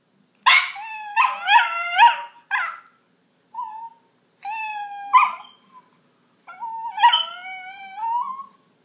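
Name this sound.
cat meow, dog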